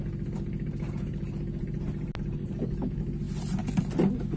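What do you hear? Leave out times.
Steady hum of an engine running.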